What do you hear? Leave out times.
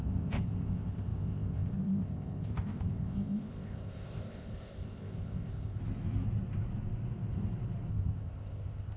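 Tractor engine running steadily under load while pulling a plough, heard from inside the cab.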